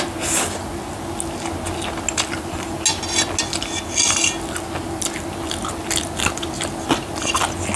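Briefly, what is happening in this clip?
Eating Maggi instant noodles with a fork from a ceramic plate: close-up chewing and slurping of noodles, with three louder slurps spread through and many small clicks of the fork against the plate. A steady low hum runs underneath.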